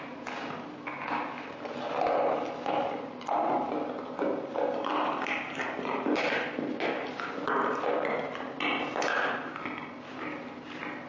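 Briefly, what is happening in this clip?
Close-miked mouth sounds of eating a sauce-coated chicken wing.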